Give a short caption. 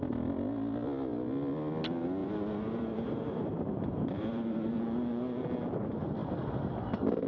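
Off-road enduro motorcycle engine heard from on board, its pitch rising and falling repeatedly as the rider works the throttle over a rough dirt trail.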